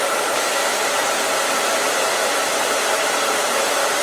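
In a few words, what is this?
hair dryer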